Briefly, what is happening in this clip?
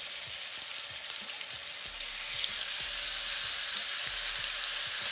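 Pork belly strips sizzling in hot oil in a nonstick grill pan.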